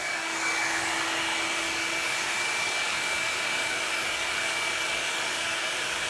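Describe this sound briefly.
Revlon One-Step Volumizer hot-air brush running on its low heat and airflow setting: a steady rush of blown air with a thin high whine and a lower hum from the motor.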